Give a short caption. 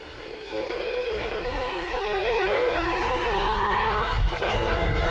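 Straight-piped Suzuki GSX-R 600 inline-four accelerating.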